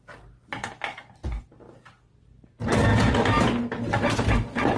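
Canon inkjet printer at work: a few soft clicks and paper rustles, then, nearly three seconds in, a sudden louder continuous mechanical run as the printer prints and feeds paper.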